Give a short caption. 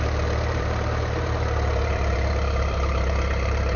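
Caterpillar D4C crawler dozer's diesel engine idling steadily, its low note shifting slightly now and then.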